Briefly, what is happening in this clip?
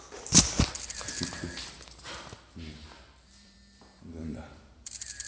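A hand-held phone being carried through a house: handling rustles and a few sharp knocks.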